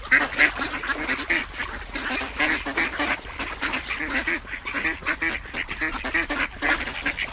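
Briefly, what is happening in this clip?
A flock of ducks quacking, many calls overlapping without a break.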